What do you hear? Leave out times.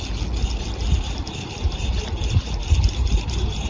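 Fly line being retrieved by hand, a soft rubbing of the line through the fingers and rod rings.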